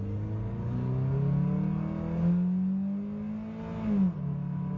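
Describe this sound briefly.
Honda H22A4 four-cylinder engine accelerating under load, heard from inside the cabin.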